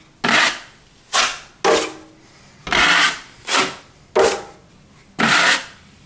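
A wide drywall knife striking the wall and scraping joint compound across a drywall patch in quick strokes, about nine in all, each starting with a sharp click and trailing off in a short scrape.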